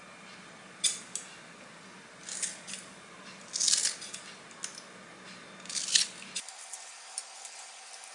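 Kitchen scissors snipping through pieces of napa cabbage kimchi: about four short, crisp cuts a second or two apart, faint against a low room hum.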